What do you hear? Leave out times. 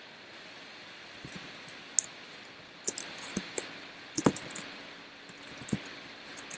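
Typing on a computer keyboard.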